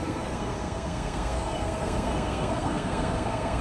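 BART train cars rolling past alongside the platform: a steady rail rumble, with a faint steady whine coming up about halfway through.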